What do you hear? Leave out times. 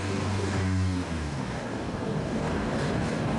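Electric trams running on street track.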